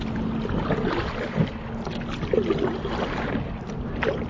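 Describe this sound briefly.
Water splashing and lapping against a kayak's hull under paddle strokes, in uneven surges, over a steady low hum.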